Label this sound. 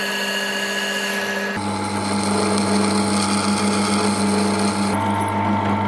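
drill press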